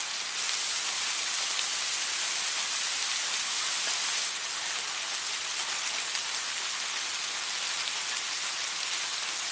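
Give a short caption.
Heavy rain falling steadily on leaves and grass: a dense, even hiss with scattered faint drop ticks, no thunder.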